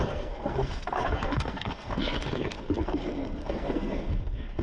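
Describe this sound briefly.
Metal climbing gear clattering and scraping against rock: a run of irregular knocks and clinks.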